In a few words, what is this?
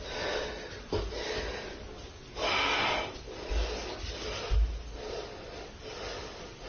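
breathing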